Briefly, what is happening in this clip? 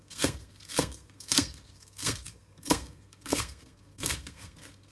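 Chef's knife chopping spring onions on a wooden cutting board.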